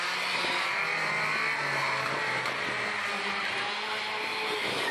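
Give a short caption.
Several race cars' engines revving up and down as they lap a short oval, with tyres skidding and squealing through the corners.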